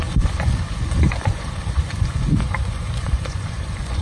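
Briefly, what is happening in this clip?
Cooking sounds: a quick run of clicks.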